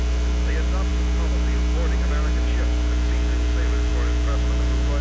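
Steady electrical mains hum on the soundtrack: a constant low buzz with evenly spaced overtones and no change in level.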